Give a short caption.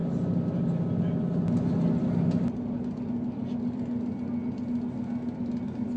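Cabin sound of a diesel railcar under way: a steady running drone with a low engine hum and scattered sharp clicks.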